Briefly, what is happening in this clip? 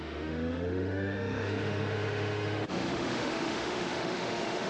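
Boat motor pulling away.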